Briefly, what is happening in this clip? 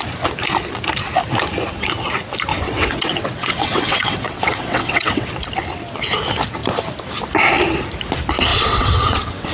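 Close-up eating of rice and spicy pork belly by hand: chewing with many short, wet mouth clicks and smacks throughout.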